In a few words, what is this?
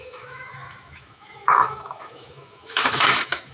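pouring liquid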